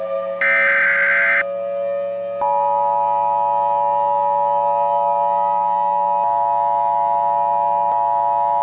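Emergency Alert System tones. About half a second in comes a one-second burst of SAME header data, a valid encoded alert header. From under two and a half seconds in, the steady two-tone EAS attention signal takes over and holds to the end. A steady siren tone sounds underneath throughout.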